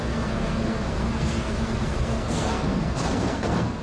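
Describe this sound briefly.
Steady hum and rushing noise of commercial dish-room machinery, with a constant low tone.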